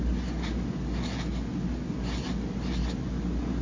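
Felt-tip pen writing figures on lined spiral-notebook paper, heard as faint pen strokes in short runs.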